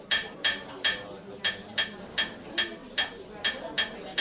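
Hammer knocking in a nail with steady, even blows about two and a half a second, each with a short metallic ring. The blows turn quieter about one and a half seconds in.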